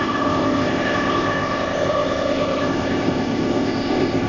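Holztek CNC nesting router at work: a steady spindle whine over a loud, even rushing noise as the head routes through a board panel. Part of the higher whine fades about three seconds in while the main tone carries on.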